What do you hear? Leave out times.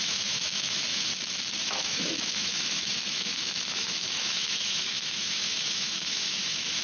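Wagyu steak pieces sizzling steadily on a hot teppanyaki steel griddle, with occasional faint ticks.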